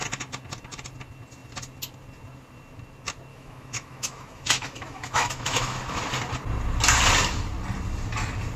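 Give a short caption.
Handling noises at a cabinet.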